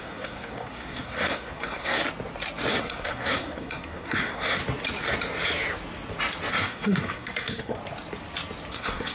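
Close-up eating sounds: chopsticks clicking and scraping against a bowl as mouthfuls of rice are shovelled in, with wet chewing and lip smacking, in short irregular clicks and smacks, one louder a little after the middle.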